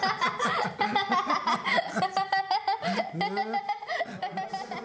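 A man and a girl laughing and giggling together in repeated short bursts, which fade toward the end.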